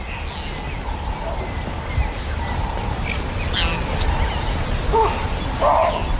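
Wild bush ambience with a few short, harsh bird calls scattered through it, the loudest one near the end.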